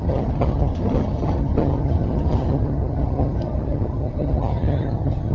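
Nilgiri Mountain Railway train running on the track: a steady low rumble with scattered clicks and clatter from the wheels, and a brief faint whine about three and a half seconds in.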